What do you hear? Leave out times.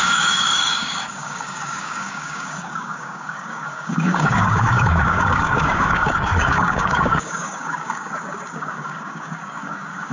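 Scuba diver breathing underwater through a regulator.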